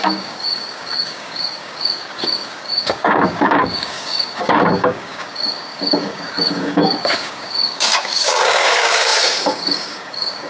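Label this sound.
cricket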